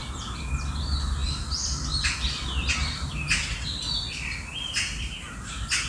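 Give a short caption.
Birds singing and calling in a park's trees, many short chirps and calls overlapping.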